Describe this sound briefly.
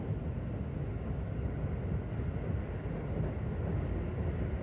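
Keikyu New 1000 series electric train running at speed: steady rumble of wheels on track, with several steady high tones above it from its Siemens IGBT VVVF inverter traction equipment.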